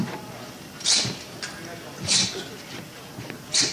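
A boxer shadowboxing, with a short sharp hiss at each punch thrown, four of them about a second apart.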